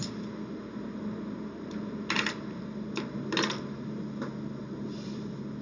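Gaming chips clicking together as they are picked up, stacked and set down on a craps table, in several short clusters, the loudest about two and three seconds in. A steady low hum runs underneath.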